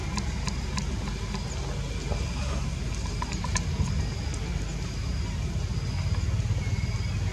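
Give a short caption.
Forest outdoor ambience: a steady low rumble with scattered sharp clicks and snaps.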